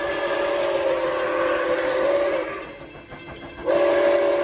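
Steam locomotive whistle blowing a chord of steady tones, over a hiss. It cuts off about two and a half seconds in and sounds again a second later.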